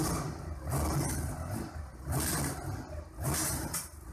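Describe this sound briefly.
Elenore 868 cc V8 motorcycle engine, built on a Ducati 900SS V-twin crankshaft with only two connecting rods, running on a stand.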